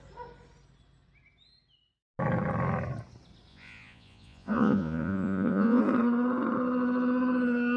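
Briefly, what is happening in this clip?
Dairy cattle mooing: a series of long, drawn-out calls with short pauses between them, some rising and falling in pitch.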